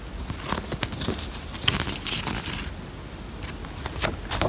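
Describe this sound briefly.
Large printed paper sheets rustling and crackling as they are handled and leafed through, in two spells of short crisp crackles.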